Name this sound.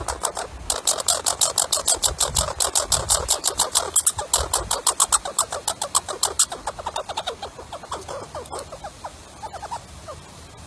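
squirrel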